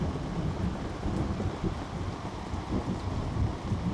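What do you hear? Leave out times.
Rain in a thunderstorm.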